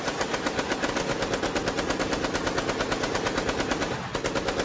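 Sustained automatic gunfire: a fast, even string of shots with a brief dip about four seconds in.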